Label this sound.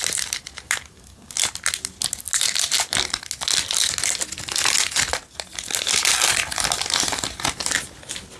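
foil wrapper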